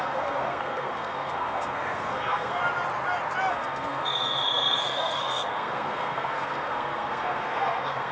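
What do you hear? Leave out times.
Sideline chatter and crowd voices murmuring at a football field, with referee's whistle blasts.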